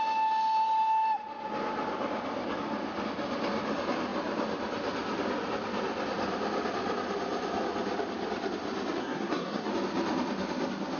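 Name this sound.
steam train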